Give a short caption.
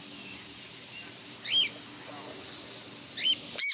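Cockatiels calling in flight: a few short rising whistles.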